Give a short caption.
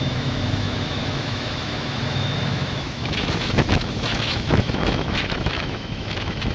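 A motorcycle on the move, its engine running under heavy wind rush on the microphone, with a thin steady high whine throughout.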